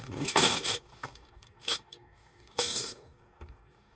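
A plastic creamer bottle scraping and knocking against the plastic door shelf of a mini fridge as it is lifted out: a rush of rubbing in the first second, a sharp click near two seconds and another scrape just before three seconds, then quiet.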